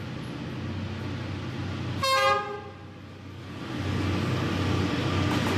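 A short horn toot about two seconds in, then a D19E diesel-electric locomotive hauling a freight train approaching, its engine and rail noise growing steadily louder.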